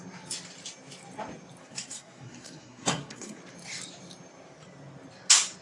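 Soft wet squishes and small clicks as a piece of curried fish is broken on a ladle and tasted, over a low steady hum; one sharper click about five and a half seconds in.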